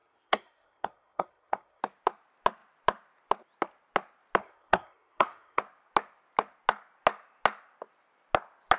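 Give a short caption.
Chopping blows of a hatchet into a wooden log, a series of sharp knocks.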